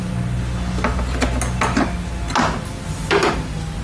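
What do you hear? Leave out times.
Hands working on top of a car engine: scattered light clicks and clacks of plastic and metal parts being handled and fitted around the spark plugs and ignition leads.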